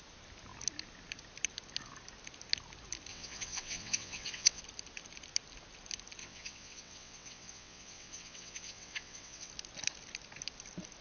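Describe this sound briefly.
Heard underwater: a faint crackle of scattered clicks.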